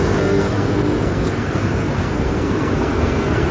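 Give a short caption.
Street traffic: a steady hum of car engines and tyres on the road, swelling and fading several times as vehicles drive past.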